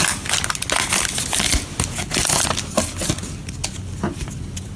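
Foil trading-card pack wrapper crinkling and crackling in the hands as it is handled and torn open, the rustle thinning out to a few faint ticks after about three seconds.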